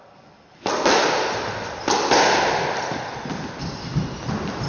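Squash ball being hit during a rally, racquet and wall strikes sounding as sharp smacks that echo around the court. The first loud hit comes about a second in and two more follow close together about two seconds in, with lighter knocks after.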